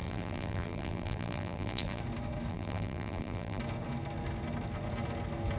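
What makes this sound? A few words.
water stream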